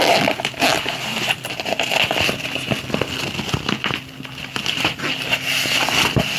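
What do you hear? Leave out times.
Fabric of a nylon cycling backpack rustling and crinkling as it is handled, with scattered short clicks and taps as a hand opens its front compartment and reaches inside.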